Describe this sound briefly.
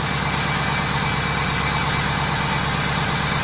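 Ford 6.0 Powerstroke V8 turbodiesel idling steadily at the exhaust tip, still warming up a few minutes after a cold start in freezing weather.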